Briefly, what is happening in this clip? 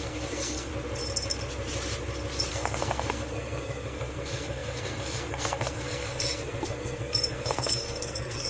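Light rustling and jingling of a feather wand toy being waved and batted during play, over a steady low hum.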